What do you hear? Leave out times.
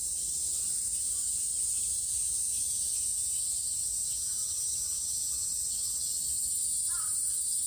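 Dense chorus of cicadas, a steady high-pitched drone, with a pulsing call joining in the latter half.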